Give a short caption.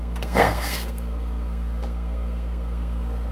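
Shop-made wooden grooving plane cutting a groove along a board.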